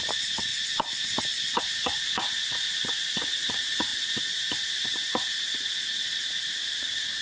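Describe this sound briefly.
A steady, high-pitched insect chorus.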